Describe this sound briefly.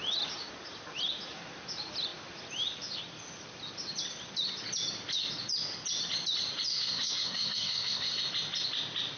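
Small songbirds chirping: many short, high calls.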